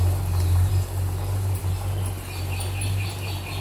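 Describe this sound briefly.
Hot oil sizzling and crackling around a masal vadai deep-frying in a pot, over a steady low hum.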